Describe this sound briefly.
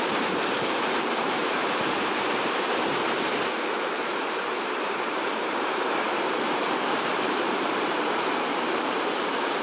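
Ocean surf washing on a rocky lava shore.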